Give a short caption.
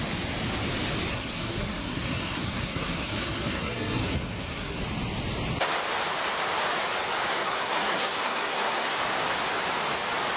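Floodwater rushing over rocks in a swollen river.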